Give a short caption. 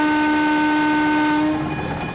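Horn of Pennsylvania Railroad doodlebug railcar 4666 blowing the grade-crossing signal, long, long, short, long, very loud.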